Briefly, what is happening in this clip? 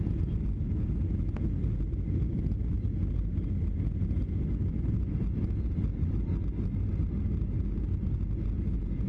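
Steady low rumble of a Boeing 757-200's engines and airflow, heard inside the passenger cabin during the descent.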